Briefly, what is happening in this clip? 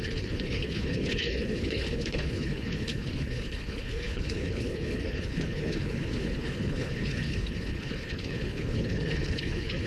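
Steady low rumble of a fishing boat under way, its engine and the sea around the hull.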